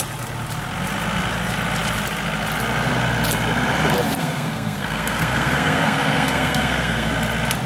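4x4 SUV engine working hard off-road, revved up and let down twice, its pitch swelling and falling back.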